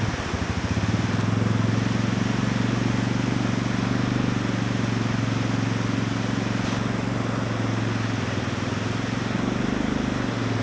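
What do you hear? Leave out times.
ATV engine idling steadily.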